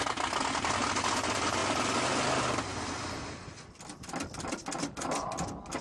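Cold 400 small-block V8 in a 1977 GMC pickup catching and running roughly on a primed carburetor. About two and a half seconds in it falls off into uneven pops and misses as it struggles to stay running. The carburetor does not like the cold.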